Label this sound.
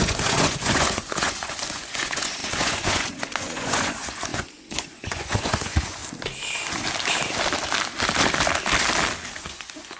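plastic mailer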